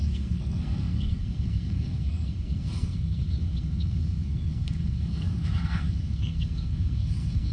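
Steady low rumble of wind on the microphone, with faint, scattered short bird chirps and calls over it.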